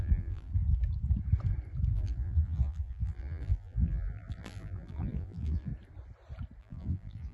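Wind buffeting the microphone: an uneven low rumble that rises and falls throughout, with a few faint clicks.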